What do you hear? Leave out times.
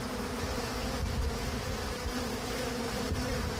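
Steady humming buzz of many honeybees crowding out on the face of a hive to cool off on a hot day.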